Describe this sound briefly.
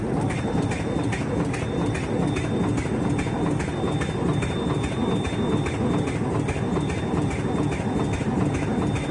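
Side-sealing patch handle bag making machine running at production speed.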